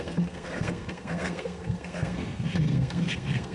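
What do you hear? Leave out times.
Plastic thumb-wheel lock nut of a Fluidmaster 400 fill valve being spun by hand up the valve's threaded shank against the underside of a toilet tank: scattered light clicks and rubbing.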